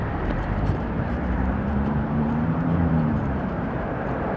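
Street traffic heard from a moving bicycle: a steady rush of road and traffic noise, with a passing vehicle's engine hum rising and then falling in pitch through the middle.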